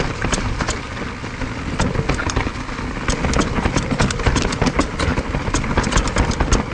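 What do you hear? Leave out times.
Mountain bike (a 2022 Nukeproof Dissent Comp) riding down a rough bike-park trail: tyres rolling over dirt and rock under a steady rushing noise.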